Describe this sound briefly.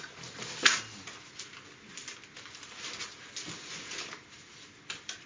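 Handling noises while a laptop is being unboxed: scattered clicks, taps and rustles of packaging.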